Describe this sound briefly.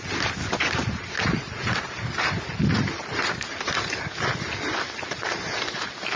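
Footsteps of walkers on a dirt-and-gravel trail: a steady run of light crunches and clicks at walking pace.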